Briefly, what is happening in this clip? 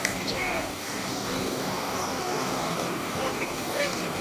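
Outdoor soccer-match ambience: distant shouts and calls from players on the pitch over a steady low hum and background noise.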